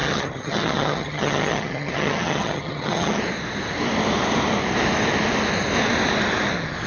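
Snow Peak FireTorch butane torch blowing a steady jet of flame into a pile of twigs to light a campfire: a continuous hiss with a low rumble underneath.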